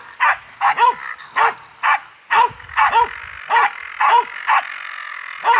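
A Finnish Spitz barking at a raccoon dog in a rapid, steady series of sharp barks, about two a second, with a fainter continuous sound between them.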